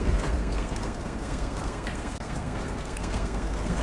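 Steady low hiss and hum of room tone, with no distinct event.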